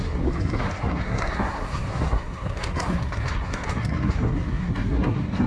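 Wind rushing over an action-camera microphone on a fast downhill mountain-bike descent, with irregular clatter and knocks from the bike rattling over rough trail.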